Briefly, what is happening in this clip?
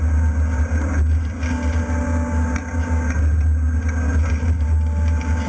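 Demolition excavator's diesel engine running steadily under load.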